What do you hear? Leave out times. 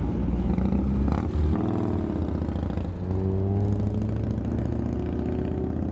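Performance car engines revving hard as they accelerate through the gears. The pitch climbs, drops at each shift and climbs again, over and over.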